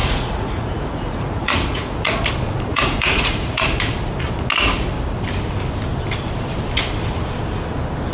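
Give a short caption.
Aviation snips cutting through the wires of hardware cloth, each cut a sharp snip.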